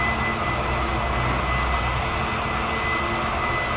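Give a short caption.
Steady background rumble of distant engine noise, with a thin steady high whine over it.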